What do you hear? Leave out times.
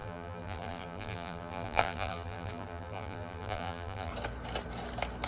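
Paper and tape being handled and pressed: faint rustling and light clicks as a paper cup is turned and wrapped by hand.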